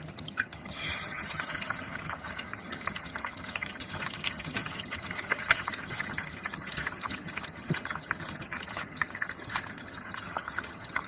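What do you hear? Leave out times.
Eggs frying in hot oil in a cast iron skillet: a steady, crackling sizzle.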